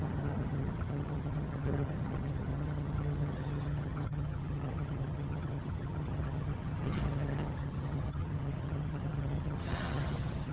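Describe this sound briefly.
Diesel semi-truck engine running steadily with a low hum, with a few short hisses part-way through.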